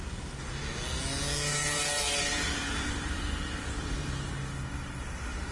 scooter passing by recorded with DPA mics (binaural) and Edirol R-44
Laak, The Netherlands, 2 March 2012